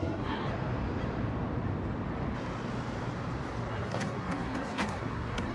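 Steady street traffic noise, with a few sharp taps in the second half.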